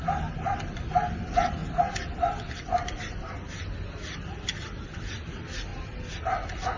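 A rubber grooming brush stroking through a French bulldog's short coat. Over it runs a series of short, evenly spaced animal calls, about three a second, during the first three seconds and again near the end.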